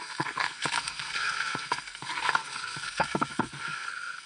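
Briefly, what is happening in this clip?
Mountain bike riding down a rough, rocky trail, heard close to the bike: constant rattling with many irregular knocks and clatters as it hits rocks and roots, over a steady hiss.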